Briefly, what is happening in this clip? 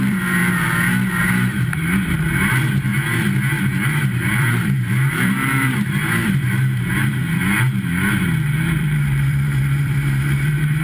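Snow machine engine running hard and revving continuously.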